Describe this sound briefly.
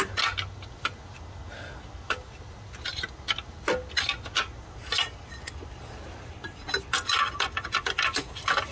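Irregular metal clicks, taps and scrapes of a pry tool working a stuck, water-damaged transmission range sensor loose from its shaft.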